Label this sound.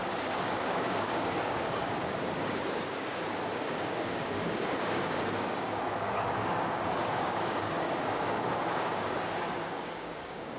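ocean waves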